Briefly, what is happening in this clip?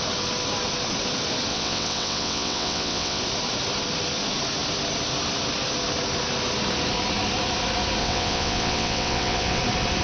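PET bottle recycling line machinery running, its centrifugal blower and air ducting giving a loud, steady rush of air with a few faint steady hums beneath.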